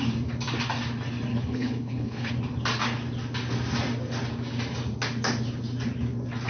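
A steady low hum, with scattered short knocks and rustles from the wire chicken pen and its bedding being handled.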